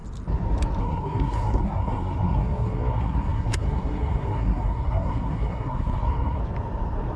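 Baitcasting reel being cranked steadily to retrieve a lure: a continuous whirring with a low rumble that starts about half a second in.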